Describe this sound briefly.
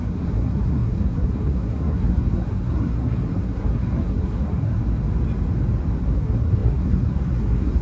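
Steady cabin noise of a Boeing 737-900ER in flight, heard at a window seat behind the wing: a low rumble of the CFM56 engines and rushing airflow.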